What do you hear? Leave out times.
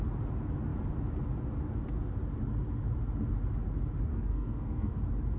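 A car being driven, heard from on board: a steady low rumble of engine and road noise.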